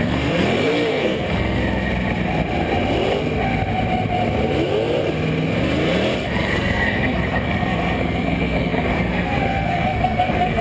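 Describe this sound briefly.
Dirt-track race car engine heard from inside the cockpit at racing speed, its pitch repeatedly falling and rising as the throttle comes off and goes back on, with other race cars' engines close by.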